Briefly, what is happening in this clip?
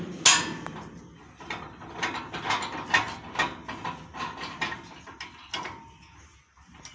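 Metal clanking, rattling and clicking from a steel trailer frame and its caster-wheel jack stand being worked by hand.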